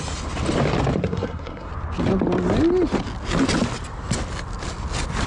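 Cardboard boxes and plastic packaging rustling, crackling and scraping as gloved hands rummage through a dumpster full of rubbish, with a brief murmur from a person about halfway through.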